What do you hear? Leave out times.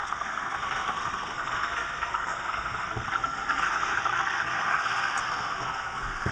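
DCC sound decoder in a model Class 37 diesel locomotive playing a recorded Class 37 engine sound through the model's small speaker as it runs, steady.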